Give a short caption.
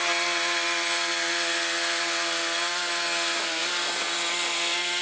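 Woodland Mills HM122 band sawmill's gas engine running steadily at high speed.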